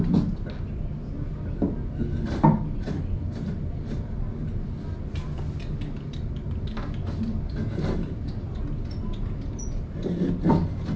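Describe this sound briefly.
Plywood platform pieces being handled and set in place: scattered wooden knocks and scrapes.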